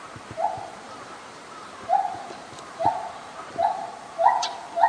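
Animal calls: a series of short, clear hoots at one steady pitch, coming faster and louder toward the end.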